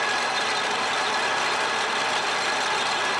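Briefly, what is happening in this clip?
A few light clicks as the index pin is set and locked.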